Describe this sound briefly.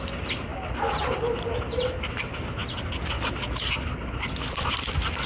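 Small dogs at play.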